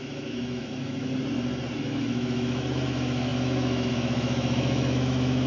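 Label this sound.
car engine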